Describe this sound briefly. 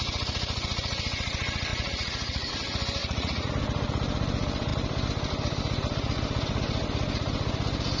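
Homemade circular-saw bench ripping a mahogany log lengthwise: a steady low drone from the saw's drive.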